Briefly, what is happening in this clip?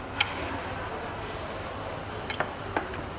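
Chewing on a mouthful of grilled beef, with four short, sharp clicks of chopsticks over a steady low hum.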